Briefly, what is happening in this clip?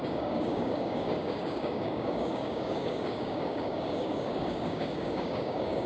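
Long container freight train running through at speed: a steady rumble of wagons on the rails, with the wheels clattering over rail joints.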